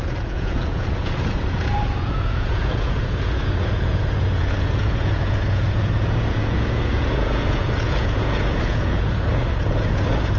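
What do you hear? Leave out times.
Dual-sport motorcycle engine running steadily while riding a dirt trail.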